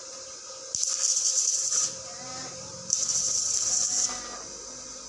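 Stick (arc) welding with an inverter welder, tack-welding a steel lock plate: two bursts of arc crackle and hiss, each about a second long, the first about a second in and the second about three seconds in.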